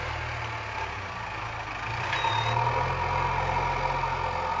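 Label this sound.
backhoe loader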